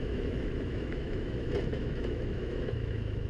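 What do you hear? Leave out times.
Honda scooter's small engine running under way over a steady low rumble.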